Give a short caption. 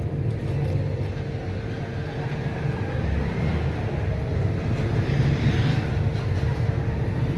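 Steady low background rumble with a constant hum, broken by a couple of faint clicks.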